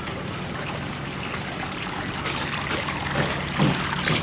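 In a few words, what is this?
pond water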